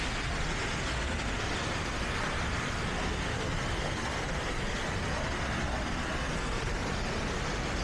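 Waterfall rushing in a steady, loud roar as it drops through a narrow rock chute.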